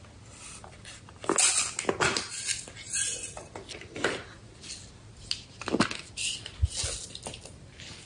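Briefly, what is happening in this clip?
Hands handling and opening small plastic and tin containers.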